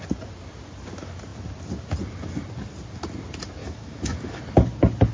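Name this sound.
table knocking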